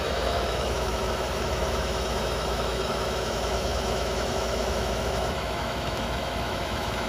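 Robot vacuum running steadily as it drives back to its dock, its suction fan and brushes making an even whir with a low hum and no abnormal noise.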